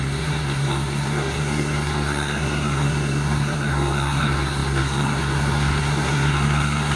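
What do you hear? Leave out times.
Kubota M6040SU tractor's diesel engine running steadily under load as it tills a flooded rice paddy, growing louder as it comes closer.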